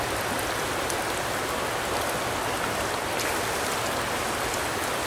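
Small rocky trout stream flowing steadily over riffles and pocket water, an even rushing of water, with a faint tick about three and a half seconds in.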